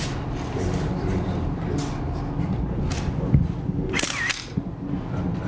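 Press photographers' camera shutters clicking about four times, the last a longer burst like a motor drive about four seconds in, over a low murmur of the room.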